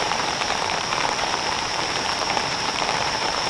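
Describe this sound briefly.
Steady rain falling on leaves and soil, an even hiss.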